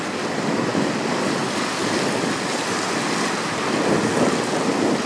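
Choppy, fast-flowing river water splashing against a stone seawall, mixed with wind on the microphone: a steady rushing noise that swells a little now and then.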